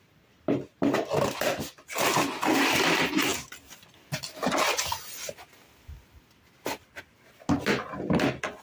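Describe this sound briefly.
Cardboard parcel being torn open by hand, heard as several short bursts of tearing and rustling cardboard and packing tape.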